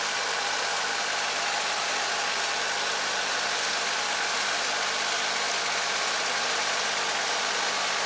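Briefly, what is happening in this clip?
Kubota tractor's diesel engine running steadily under load while it pulls and drives a Kobashi levee coater building a paddy levee, with a steady mechanical whine over the engine. The sound grows slowly louder as the tractor comes closer.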